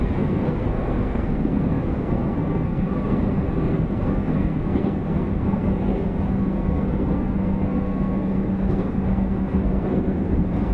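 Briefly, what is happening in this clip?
Abukuma Express 8100 series thyristor phase-controlled AC electric train running along the line: steady rumble of wheels on rail.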